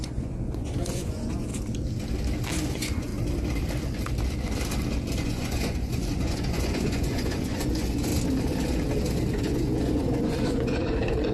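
Steady low rumble of shop background noise, with scattered light clicks and taps throughout. A faint hum grows slightly louder near the end.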